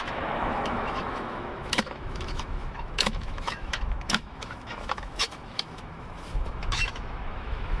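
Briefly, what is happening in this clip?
Clamshell post hole digger being driven into the soil of a fence post hole, making many sharp, irregular chunks and scrapes of steel blades in dirt as the earth is loosened and lifted out.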